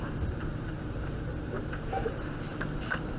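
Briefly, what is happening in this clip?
Steady low rumble and hum from a chest-worn spy-pen camera's microphone as the wearer moves, typical of clothing rubbing against the pen.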